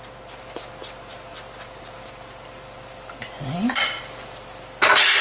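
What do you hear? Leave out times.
A silicone spatula stirring crumbly cookie dough in a bowl, making faint light ticks.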